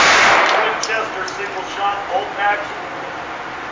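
A single 9mm Glock pistol shot just at the start, with a short echoing decay off the walls of an indoor range.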